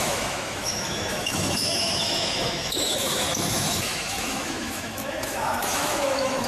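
Singles badminton rally: rackets striking the shuttlecock every second or two, with shoes squeaking on the court floor between the strikes.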